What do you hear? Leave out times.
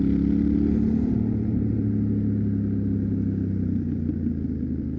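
Yamaha Ténéré 700's parallel-twin engine pulling the bike along, its note climbing under throttle and dropping back at gear changes or when the throttle is eased, several times over.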